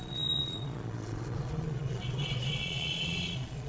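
Tissue rubbing on the glass and metal of a Xerox copier's laser (LD) unit during cleaning, with a brief high squeak near the start and a longer squeak about two seconds in, over a steady low rumble.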